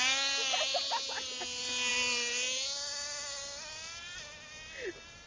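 Radio-controlled race car's motor giving a high, buzzing whine as the car speeds off. The whine sets in at once, holds a nearly steady pitch, and fades after about three seconds as the car draws away.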